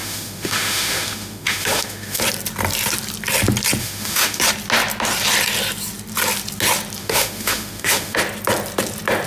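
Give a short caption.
Wooden spoon stirring stiff spotted dick dough in a plastic mixing bowl, the spoon knocking and scraping against the bowl in irregular strokes.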